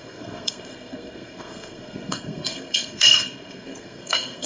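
A metal fork clinking against a ceramic dinner plate a handful of times, short light clicks between quiet stretches, as food is picked up from the plate.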